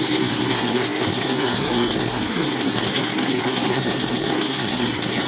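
A steady mechanical running noise, like a small motor, with a faint fast rattle in it.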